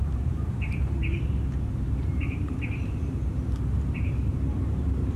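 A bird calling in short two-note chirps, repeated about every one and a half seconds over a steady low background rumble.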